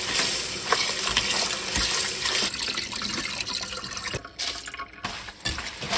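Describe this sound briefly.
Tap water running into a stainless steel bowl while hands rub, squeeze and splash Chinese mallow (aeuk) leaves, scrubbing them to wash out the grassy smell until the rinse water runs clear.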